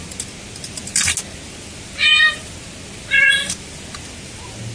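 Cat meowing: three short meows, one at the start and two more about a second apart near the middle, with a sharp click between the first two.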